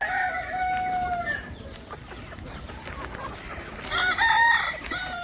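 Desi country chicken roosters crowing over a clucking flock: one crow at the start and a louder one about four seconds in.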